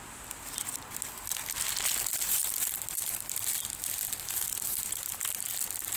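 Paper bag around a pie crinkling and rustling as it is handled, starting about half a second in and going on in dense crackles.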